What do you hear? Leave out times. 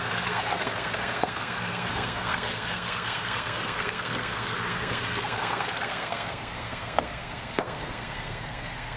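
Water running and splashing as fresh kalguksu noodles are rinsed by hand in a plastic basin.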